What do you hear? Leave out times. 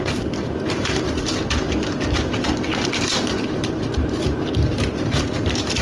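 Parchment paper rustling and crinkling under hands pressing and rolling a log of biscotti dough.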